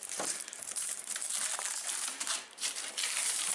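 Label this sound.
plastic film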